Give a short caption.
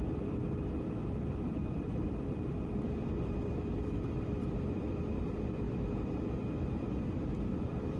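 Cabin noise of an Airbus A320 in flight: a steady, even roar of engine and airflow with a faint constant hum over it.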